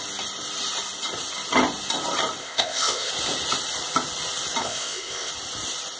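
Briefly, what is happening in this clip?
Sliced onions sizzling as they fry in a pot, stirred and scraped with a slotted spatula.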